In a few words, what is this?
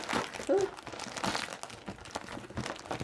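plastic packaging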